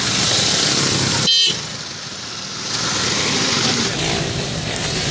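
Heavy road traffic: steady engine and traffic noise, with one short, loud car horn blast about one and a half seconds in.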